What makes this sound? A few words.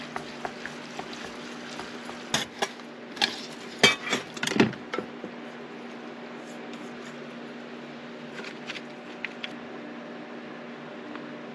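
utensils on bowl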